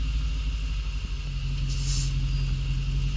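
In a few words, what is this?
car exhaust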